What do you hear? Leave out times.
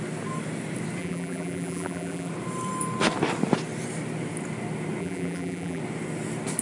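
Automatic car wash machinery running steadily.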